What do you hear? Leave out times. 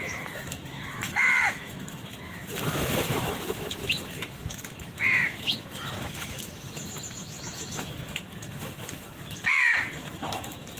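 Crows, house crows among them, cawing.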